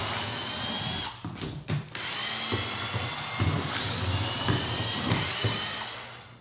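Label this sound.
drill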